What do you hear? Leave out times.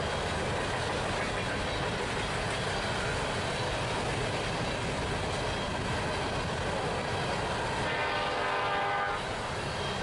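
Freight diesel locomotives led by an EMD SD70ACe sounding their horn for a level crossing in a short blast and a longer one, engines running heavily as they pass.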